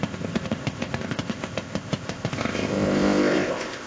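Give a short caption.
Trials motorcycle engine blipped and revved in short bursts as the bike is worked over rocks, its revs rising and falling several times.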